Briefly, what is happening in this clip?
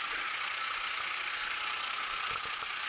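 A steady mechanical hiss, with the knocks and clatter of rescue gear being handled and set down on pavement.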